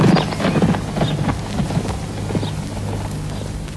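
A run of short, light knocks, a few a second, fading away over about three seconds, over a faint steady low hum.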